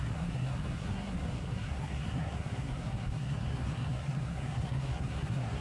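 A steady low rumble with no sudden events.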